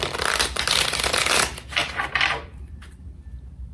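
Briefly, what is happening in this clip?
A tarot deck shuffled by hand.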